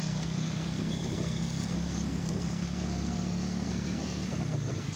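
A road vehicle's engine running steadily while moving, a low drone over road and traffic noise; the drone eases slightly near the end.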